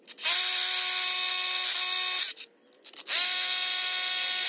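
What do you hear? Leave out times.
FLEX cordless rotary hammer drilling through a board into a concrete wall, running as a steady high whine in four bursts with short pauses between them. Each restart rises quickly in pitch before it settles.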